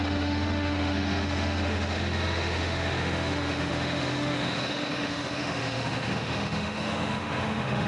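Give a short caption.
Sonalika DI-50 RX tractor's diesel engine running steadily under load as it drives a rotary tiller through the soil. It grows louder as the tractor comes close.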